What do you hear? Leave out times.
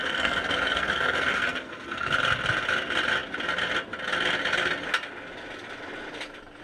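Inverted roller coaster train being hauled up its chain lift hill: a loud, steady mechanical clatter from the lift.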